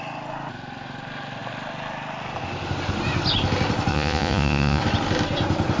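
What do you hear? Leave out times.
Small step-through motorcycle engine running as it is ridden.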